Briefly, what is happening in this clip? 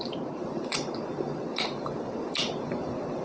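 A short, loud slurp through pursed lips, as if sucking up spaghetti noodles.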